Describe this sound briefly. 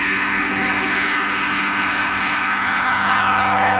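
Propeller engines of low-flying ultralight aircraft, an open-frame gyrocopter and a high-wing ultralight airplane, droning as they pass overhead.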